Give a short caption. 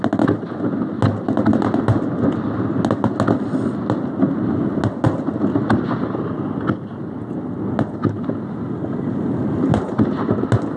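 Aerial firework shells bursting one after another: sharp bangs at irregular intervals.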